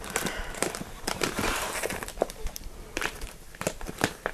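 Clear plastic sleeves holding paper pads crinkling and rustling as they are handled and flipped through by hand, with small clicks and taps and a sharper tap near the end.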